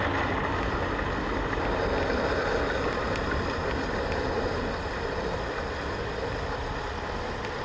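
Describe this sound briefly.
Wind rumble on a bicycle helmet camera's microphone mixed with road and traffic noise while riding along a city bike lane.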